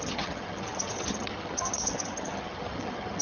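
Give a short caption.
Ragdoll cat playing with a fluffy cat-teaser toy.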